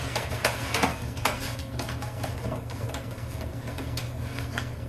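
Dachshund puppies' claws tapping and scrabbling against the wall of a flexible plastic tub as they try to climb out: irregular light clicks over a steady low hum.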